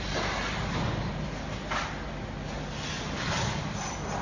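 A steady low hum with several short knocks or scraping sounds, about one every second and a half.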